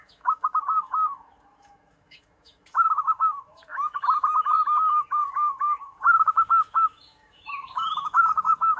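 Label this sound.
zebra dove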